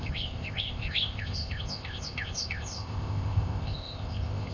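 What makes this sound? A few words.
northern cardinal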